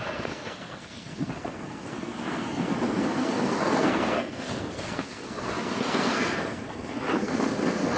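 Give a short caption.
Wind rushing over the microphone of a camera moving downhill on a groomed ski slope, mixed with the hiss and scrape of edges sliding on packed snow.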